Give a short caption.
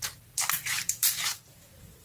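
Glossy pink slime with big and small foam beads being squished and stretched by hand, giving scattered crackles and bubble pops.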